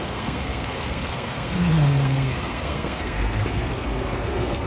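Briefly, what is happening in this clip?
Heavy rain pouring down with a steady hiss.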